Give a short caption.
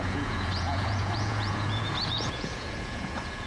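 Outdoor ambience beside an old electric railcar standing at a platform.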